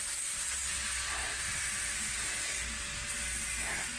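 Steady hiss from a noisy machine working some distance away, with a faint steady hum under it.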